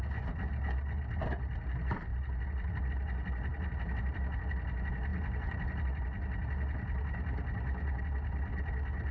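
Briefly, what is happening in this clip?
Quarter midget race cars' single-cylinder Briggs & Stratton Animal engines running hard on track, a steady, loud engine drone with a heavy low rumble.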